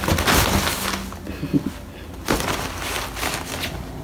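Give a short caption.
Pop-up fabric cat tunnel rustling as a cat moves about inside it, in uneven bursts.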